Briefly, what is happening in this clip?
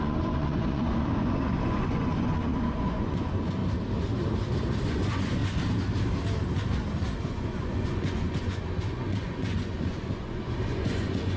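Indian Railways sleeper-class coach running on the line, with a steady rumble and wheels clicking rapidly over the rail joints.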